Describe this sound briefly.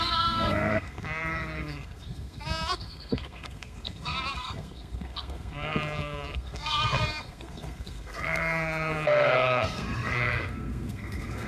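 Sheep bleating, one wavering call after another.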